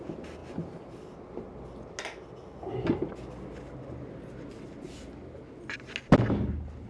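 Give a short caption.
Scattered clicks and knocks of a wooden door and of moving about in a small room.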